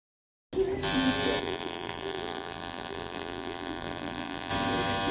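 Tattoo machine buzzing steadily as it runs the outlines of a tattoo, starting suddenly about half a second in.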